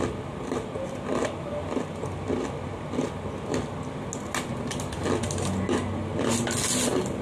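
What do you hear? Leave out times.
Table knife scraping butter onto a piece of crusty homemade bread: many short, irregular scratches and taps of the blade against the crust and crumb.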